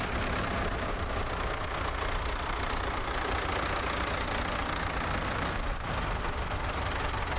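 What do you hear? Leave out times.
Diesel engines of vintage tractors, a Massey Ferguson and Ford 5000s, running at low speed as they pass one after another in a line. The engine sound is steady throughout.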